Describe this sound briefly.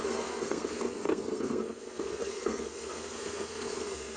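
Light aircraft piston engine and propeller of a Zenith STOL CH750 idling as the plane taxis on a grass strip, with a steady engine note.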